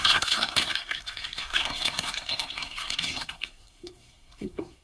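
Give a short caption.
Water pouring in a steady stream into a tall glass holding ice cubes.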